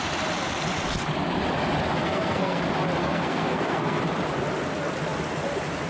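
Mountain creek running over boulders, a steady rush of water, with a single sharp click about a second in.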